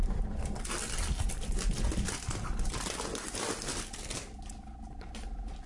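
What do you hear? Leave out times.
Thin plastic shrink-wrap on a CD jewel case being cut open and peeled off by hand.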